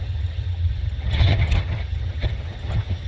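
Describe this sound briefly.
Heavy wind buffeting the microphone while running, with irregular crunching footsteps on a rocky gravel path.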